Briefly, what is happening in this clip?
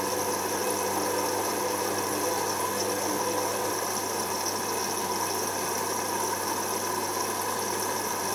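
Hoover WDYNS654D washer dryer in its first rinse.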